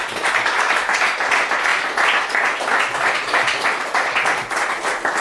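Audience applauding: many people clapping together in a steady, dense patter that starts suddenly and keeps going.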